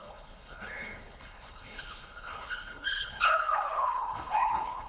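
A dog making a string of high yips and whines, with three louder cries that fall in pitch in the second half.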